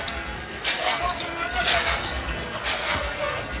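A basketball being dribbled on a hardwood court, sharp bounces about once a second, over the low murmur of an arena crowd.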